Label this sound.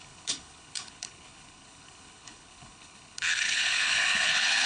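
cordless drill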